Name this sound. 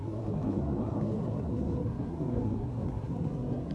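thunder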